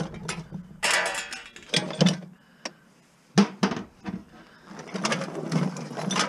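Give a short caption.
Scrap metal being handled and sorted: irregular clattering and rattling of metal pieces.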